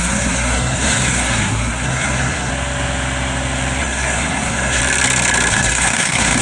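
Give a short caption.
Vermeer SC552 stump grinder running hard while its cutter wheel grinds a tree stump into chips.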